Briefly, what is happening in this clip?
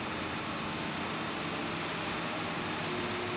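Diesel bus engine running as the bus drives along, heard from inside the driver's cab, with road and cabin noise.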